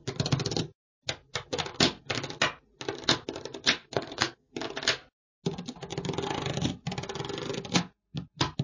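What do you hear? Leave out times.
Small magnetic metal balls clicking and clattering as they snap onto a slab of magnet balls, in quick runs of clicks broken by short silences.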